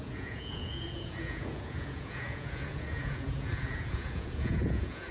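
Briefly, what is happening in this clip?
Crows cawing repeatedly over a steady low rumble.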